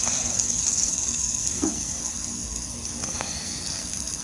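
Insects buzzing steadily in a high, even drone, with a few faint clicks and a soft knock about two seconds in.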